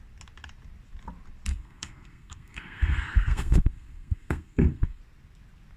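Scattered light clicks and taps of handling, with sharper knocks about one and a half, three and a half and four and a half seconds in and short stretches of rustling, as hands work at a small motorcycle's carburettor and move the phone camera.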